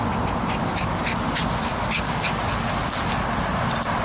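Small Yorkie Bichon mix dog panting faintly after a sprint, over a low steady outdoor background with faint light ticks scattered through.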